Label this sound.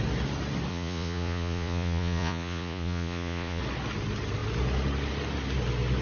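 truck engine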